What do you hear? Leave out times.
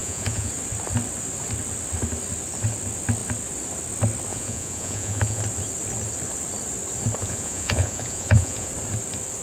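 A steady, high-pitched insect chorus.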